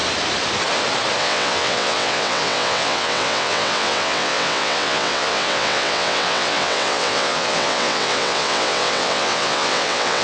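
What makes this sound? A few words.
stream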